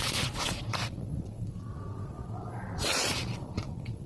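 A man crying without words: noisy sobbing breaths through the first second, a faint whimper, then one loud, sharp sob just after three seconds in.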